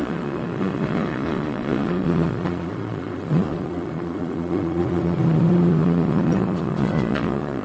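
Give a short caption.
Honda Civic's B18C4 VTEC four-cylinder heard from inside the cabin while driving, its note rising and falling several times as the car speeds up and eases off, over steady road noise.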